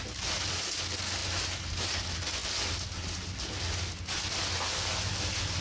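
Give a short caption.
Clear plastic bag crinkling and rustling irregularly as a motorcycle windshield is pulled out of it, over a steady low hum.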